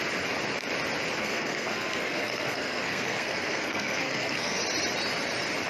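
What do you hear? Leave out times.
Floodwater torrent rushing over a road and rocks: a loud, steady rush of water.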